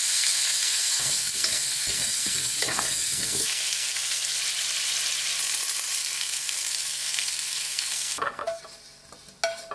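Carrot discs sizzling as they fry in coconut oil in a pan, with a utensil scraping and stirring through them for a couple of seconds. The sizzle cuts off suddenly near the end, leaving a few light clicks and clinks.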